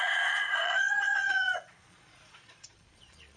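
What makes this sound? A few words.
rooster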